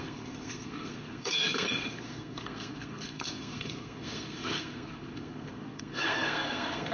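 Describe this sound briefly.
Metal hand tools and small parts clinking and clattering on a wooden workbench: irregular knocks and clinks as they are picked up and set down.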